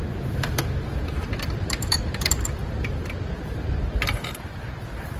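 Irregular metallic clicks and clinks of a wrench working on a fan clutch's 12 mm fastener as it is loosened, with a quick run of clicks about three and a half seconds in.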